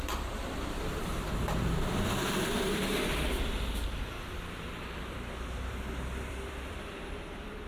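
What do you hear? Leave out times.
Road traffic rumbling steadily along a city street.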